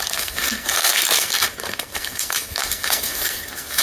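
Thin plastic bag crinkling and rustling as a chunk of amethyst geode is worked out of it by hand, busiest about a second in and thinning out toward the end.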